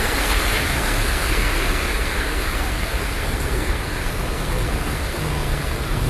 Zhongshan District, Taipei - Thunderstorm
Traffic Noise, Sound of conversation among workers, Sony PCM D50, Binaural recordings